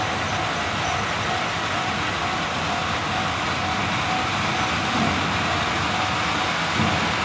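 Hoki 800 ballast hopper wagons rolling steadily past behind a DE10 diesel locomotive, a continuous dense rumble and rush of wheels on rail. A level-crossing alarm rings faintly underneath.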